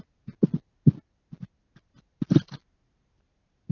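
A man's words trailing off, then a few short, faint, low murmurs and grunts spaced irregularly over the next few seconds.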